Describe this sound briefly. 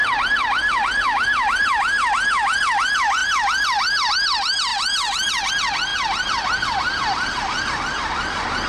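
Emergency vehicle sirens.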